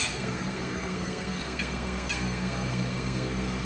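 A metal spoon clinking against dishes at the table: one sharp clink just after the start, then two lighter clinks about two seconds in, over a steady low hum.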